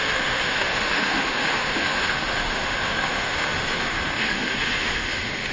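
Whitewater of a river wave-train rapid rushing and splashing around a kayak, heard close from the boat, easing a little near the end as the water flattens out.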